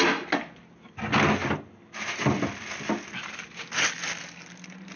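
Rummaging in a refrigerator: a crinkly plastic bag of lemons is handled and pulled off a shelf, heard as several short crinkling and rustling bursts. A low steady hum comes in near the end.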